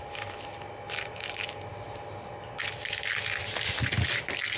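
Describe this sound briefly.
A cat scuffling and scratching against the nylon fabric of a pop-up mesh pen while wrestling a toy mouse.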